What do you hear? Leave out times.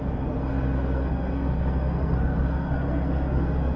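KiHa 100 series diesel railcar running between stations: a steady diesel engine drone over wheel and rail noise, with a whine that comes and goes.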